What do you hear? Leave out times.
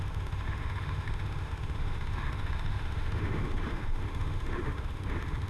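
KTM 950 Super Enduro's V-twin engine idling steadily.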